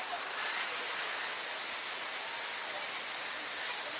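Steady rushing hiss of a heavy tropical downpour and flash floodwater, with no single event standing out.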